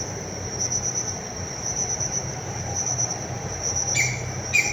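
Crickets chirping in a steady, pulsing high trill, with two short brighter calls near the end.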